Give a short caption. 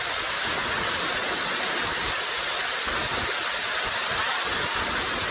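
Steady rush of a waterfall pouring into a rock pool: an even roar of water at constant loudness.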